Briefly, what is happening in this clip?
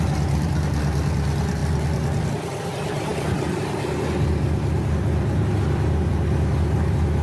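Small-block Chevy 355 V8 with a solid-roller cam idling through a 3-inch X-pipe and 40-series Flowmaster mufflers. Steady and loud.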